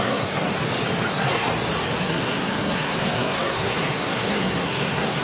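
Forest ambience: a steady hiss of background noise and insects, with a few short, high bird chirps about one and a half to two seconds in and a couple more faintly a little later.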